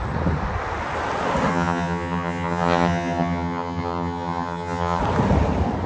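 Wind buffeting the microphone of a camera on a moving bicycle: a steady low rumble with a rushing hiss that swells about one and a half seconds in and again near the end.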